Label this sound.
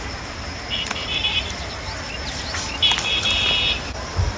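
animal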